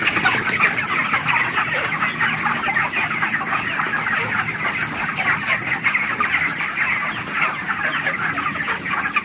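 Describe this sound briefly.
A large flock of white broiler chickens calling all at once: a dense, unbroken chorus of many overlapping short calls that holds steady throughout.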